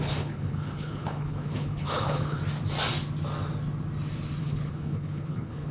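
A man washing his face at a sink, blowing out breath sharply through wet hands twice, about one and a half and two and a half seconds in, the second puff the loudest. A steady low hum runs underneath.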